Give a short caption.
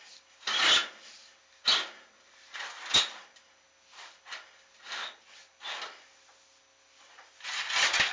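Chimney inspection camera knocking and scraping against the inside of a corrugated metal flue liner as it is lowered, in a string of irregular sharp knocks and rubs.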